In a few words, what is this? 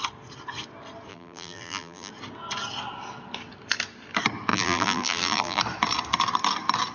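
frost scraping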